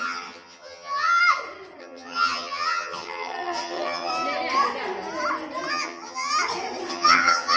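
Young children's voices shouting and calling out while playing a game, several overlapping, with high rising calls. The loudest shouts come about a second in and again near the end.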